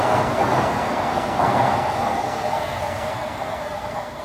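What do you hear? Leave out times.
N700A Shinkansen train pulling out of the station and running past at close range, a steady running noise of motors and wheels.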